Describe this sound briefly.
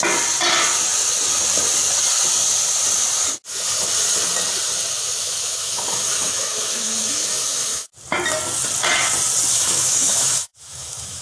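Chopped tomatoes and green peppers sizzling in an aluminium pan while a steel ladle stirs and scrapes against the pan.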